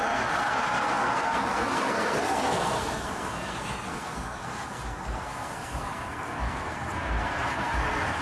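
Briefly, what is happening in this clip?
Road traffic on a multi-lane road: cars passing one after another, each swelling and fading away.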